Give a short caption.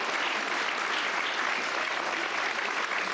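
Studio audience applauding steadily, a dense sustained clapping that runs through without a break.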